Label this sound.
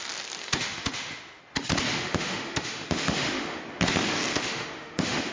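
fireworks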